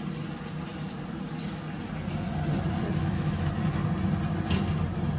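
Water running from a wall-mounted Aquaguard water purifier's tap into a steel vessel. Under it is a steady low motor hum that grows louder about two seconds in.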